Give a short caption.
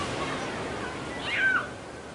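Ocean waves surging against the shore.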